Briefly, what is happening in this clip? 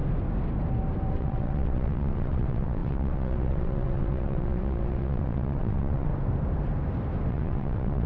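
Ferrari GTC4Lusso with a Capristo exhaust driving at speed, heard from a camera mounted outside the car: a heavy, steady rush of wind on the microphone over a low exhaust drone, with faint engine tones rising and falling now and then.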